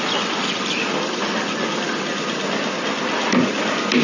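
Two sharp thumps about half a second apart near the end, from bare feet stepping on plywood shuttering formwork panels, over a steady background rumble.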